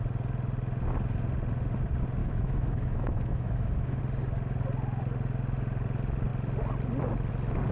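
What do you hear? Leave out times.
Typhoon wind buffeting the microphone.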